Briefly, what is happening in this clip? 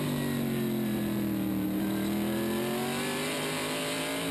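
SK modified race car's V8 engine at racing speed, heard from inside the cockpit.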